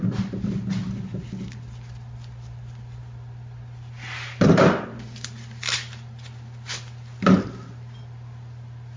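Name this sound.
angle grinder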